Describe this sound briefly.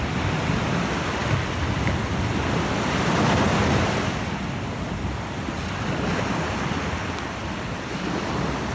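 Small sea waves breaking and washing up a sandy beach.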